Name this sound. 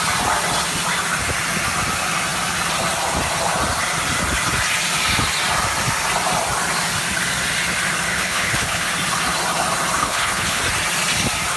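plasma cutter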